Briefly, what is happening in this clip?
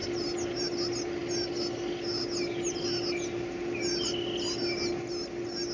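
Northern cardinal nestlings begging for food.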